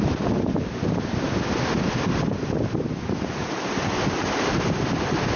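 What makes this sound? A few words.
wind noise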